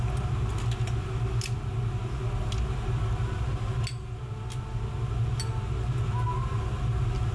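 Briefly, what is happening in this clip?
Metal spoon and tongs clinking and scraping against a steel sauté pan as risotto is stirred and shrimp and clams are lifted out, over a steady low roar from the kitchen's gas burners and exhaust fans.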